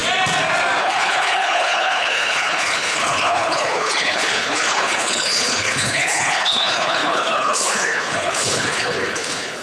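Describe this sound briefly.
Volleyball rally in a large, echoing gym: players shouting calls to each other over sharp slaps of the ball being hit.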